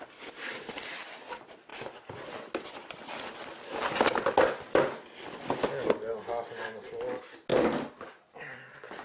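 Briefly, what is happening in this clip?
A sealed cardboard shipping case being slit open along its taped seam with a blade and unpacked: cardboard scraping, rustling and tearing, with irregular knocks as the boxes of trading cards are lifted out and set down.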